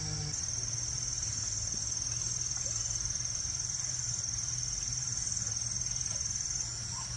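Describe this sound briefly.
Steady high-pitched drone of insects.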